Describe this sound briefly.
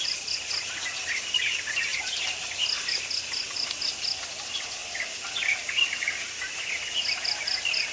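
Outdoor ambience of birds chirping busily and insects calling.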